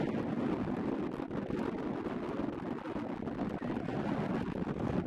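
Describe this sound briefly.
Wind buffeting the microphone: a steady, dense rushing rumble.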